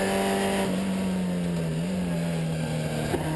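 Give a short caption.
Vauxhall Nova's 258 bhp naturally aspirated race engine on throttle bodies, heard from inside the car under hard driving on track. Its pitch rises and falls with the revs, with brief breaks and dips at the gear changes.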